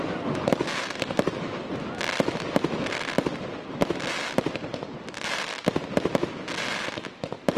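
Aerial firework shells bursting in quick succession: sharp bangs, several a second at times, with stretches of crackling hiss from the bursting stars.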